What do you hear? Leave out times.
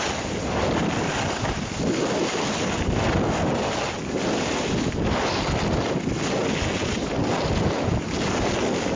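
Wind rushing over the microphone of a camera carried by a skier at speed, surging unevenly, mixed with the scrape of skis carving on groomed snow.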